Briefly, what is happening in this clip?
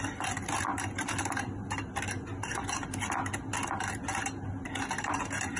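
Wire balloon whisk mixing thickened whipped cream and sugar in a bowl.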